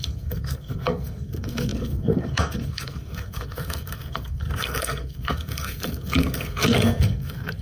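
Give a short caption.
Irregular clicks, taps and rattles of hoverboard parts being handled by hand: circuit boards, plastic casing and wire connectors knocking against each other and the shell.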